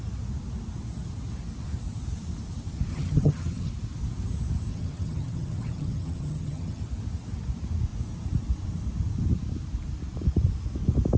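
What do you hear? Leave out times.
Low, uneven rumbling on the phone's microphone, swelling louder in places.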